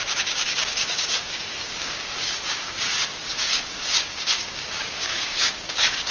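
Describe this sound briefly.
Kitchen roll dampened with white spirit rubbing back and forth over a CPU's metal heat spreader, scrubbing off old thermal paste.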